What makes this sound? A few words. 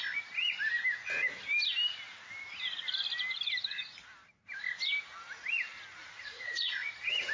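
birds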